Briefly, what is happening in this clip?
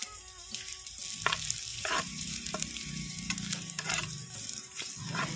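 Sliced onions sizzling in hot oil in a clay pot while a metal spoon stirs them, the spoon scraping and knocking against the pot several times.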